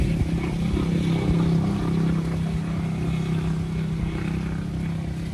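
Steady hum of an engine running at a constant pitch, easing off slightly near the end.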